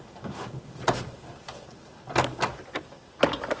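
A few scattered clicks, then a quick cluster of clicks near the end as a door handle is worked; the handle has come loose and does not open the door.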